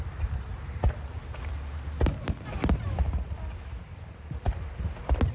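Aerial display firework shells bursting: separate sharp bangs, loudest in a cluster about two to three seconds in and a close pair near the end, over a steady low rumble.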